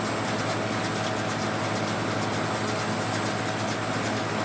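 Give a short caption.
Diesel engines of County four-wheel-drive tractors and a forage harvester running steadily.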